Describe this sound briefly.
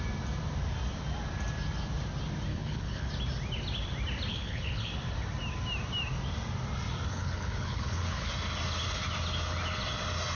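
Electric motor and propeller of a Flightline F8F Bearcat 1200mm radio-controlled model warbird at full throttle.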